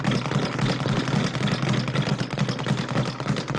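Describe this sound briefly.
Boxing speed bag being punched in a fast, steady rattle of hits.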